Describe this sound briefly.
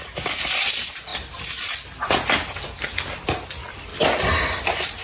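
A bolo knife chopping into a coconut shell to split it.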